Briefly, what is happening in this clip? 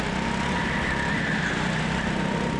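13-horsepower Rimo rental kart driven at racing pace. The engine revs rise and fall again and again between corners and straights, with the tyres squealing at times through the turns.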